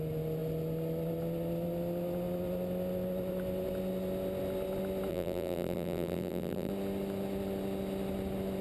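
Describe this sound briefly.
2009 Kawasaki ZX-6R's inline-four engine running at steady, fairly high revs while riding.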